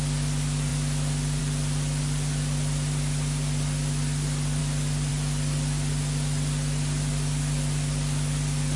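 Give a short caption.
Steady electrical hum with a faint hiss underneath, unchanging throughout.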